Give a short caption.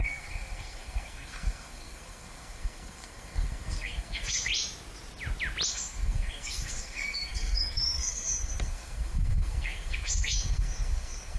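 Birds chirping faintly.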